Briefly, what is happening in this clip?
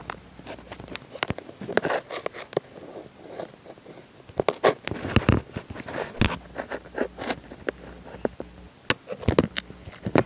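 Handling noise on a phone's microphone: cloth rubbing and scraping against it.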